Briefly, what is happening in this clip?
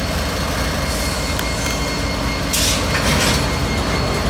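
Diesel-electric freight locomotives, GE and EMD units, rumbling steadily as they creep past at low speed.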